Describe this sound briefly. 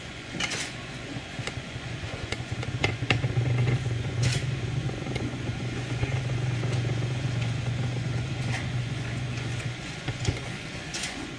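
Hall during a silent group prayer: a low steady hum that comes and goes, with a few short soft rustles and clicks from the people standing.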